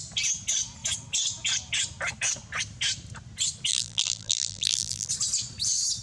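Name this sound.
baby monkey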